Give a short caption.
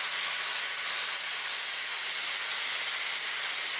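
Angle grinder with a sanding wheel grinding wood to a rough shape.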